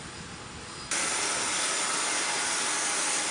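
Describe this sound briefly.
Steady jet turbine noise of a C-5M Super Galaxy on the ground.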